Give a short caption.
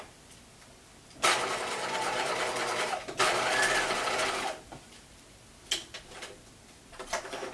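Bernina electric sewing machine stitching a waistband seam through denim, running in four bursts with short pauses between them.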